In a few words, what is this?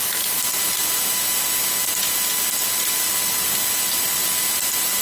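computer mouse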